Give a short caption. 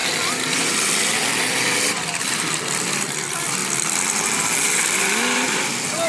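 Several demolition-derby cars' engines running and revving at once, pitch rising and falling, over crowd voices.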